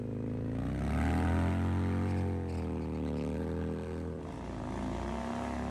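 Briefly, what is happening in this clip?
Harley-Davidson V-twin motorcycle revving hard and repeatedly, the pitch climbing and dropping again and again as the rear tyre spins on the asphalt in a smoky burnout.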